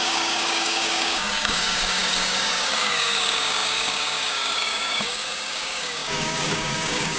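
Cordless drill-driver running, driving screws to fix metal battery clamps to a plywood floor panel; a steady motor whine whose pitch shifts a few times, with a click near the end.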